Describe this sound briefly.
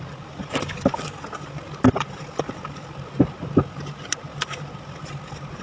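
Scattered light taps and rustles of hands pressing adhesive wood-grain wallpaper onto a wooden cabinet door.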